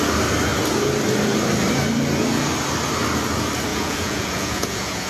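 Street traffic: a motor vehicle's engine running close by over steady road noise, easing off a little about two and a half seconds in.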